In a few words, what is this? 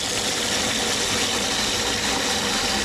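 water tap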